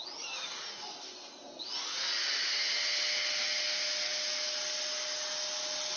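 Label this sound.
balloon pump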